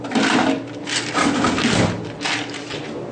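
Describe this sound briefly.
Kitchen handling sounds.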